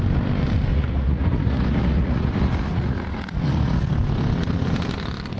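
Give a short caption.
Several racing go-kart engines running hard together, their pitch rising and falling as the karts accelerate and lift for the turns.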